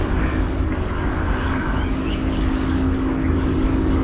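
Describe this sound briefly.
Wind rumbling on the microphone over a steady low hum, with faint bird chirps now and then.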